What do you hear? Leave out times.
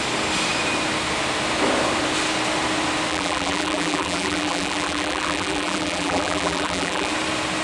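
Sawmill conveyor line running as it carries square-sawn hinoki (Japanese cypress) timbers: a loud, steady machine hum and whir with a dense hiss, broken by scattered knocks of timber on the conveyors and three short high tones.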